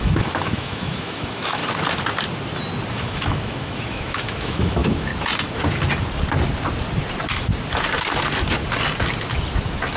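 Scattered light clicks and knocks of fishing tackle being handled in a small metal boat.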